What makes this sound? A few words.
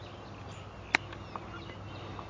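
golf club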